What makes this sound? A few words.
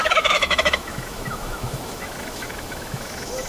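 turkey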